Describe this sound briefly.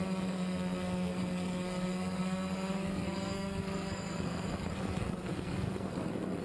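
Quadcopter's electric motors and propellers: a faint high whine.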